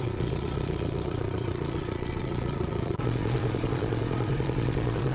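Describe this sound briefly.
Suzuki DF115 four-stroke outboard running on a garden-hose flush.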